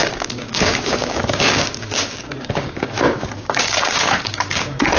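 Wrapping and cardboard of a Panini Obsidian basketball card box being torn open and handled: irregular crinkling and rustling in quick bursts.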